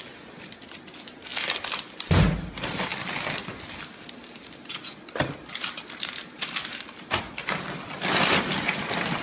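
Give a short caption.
Plastic bags crinkling and rustling as they are handled, with a few sharp knocks.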